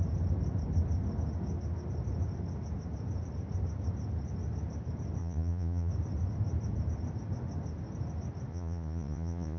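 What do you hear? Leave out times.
A cricket chirping in a steady, rapid, evenly pulsed trill over a low rumble that swells and fades.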